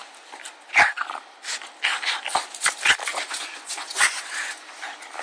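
A pug play-attacking a sneaker, making a rapid, irregular run of short growling sounds, with a few sharp knocks along the way.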